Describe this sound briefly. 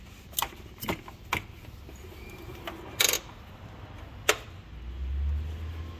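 Metal spanner clinking against the fuel-line nuts on a diesel high-pressure fuel pump.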